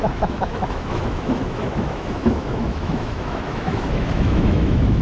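Wind buffeting the microphone in a low rumble over the rush and splash of water along the hull of a small sailing dinghy under way in a fresh breeze.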